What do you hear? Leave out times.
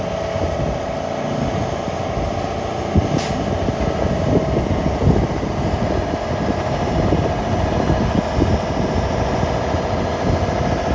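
1994 Kenworth T800 tractor's diesel engine running as the truck drives slowly across a gravel lot.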